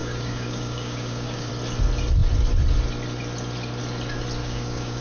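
Aquarium filter water trickling, with faint scattered drips, over a steady low hum. A short low rumble comes about one and a half seconds in and lasts about a second.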